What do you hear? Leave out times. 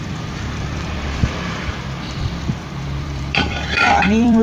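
Omelette frying in deep oil in an electric frying pan, the oil sizzling steadily.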